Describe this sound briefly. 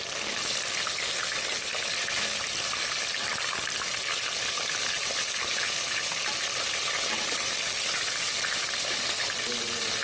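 Breaded artichoke hearts deep-frying in hot canola oil.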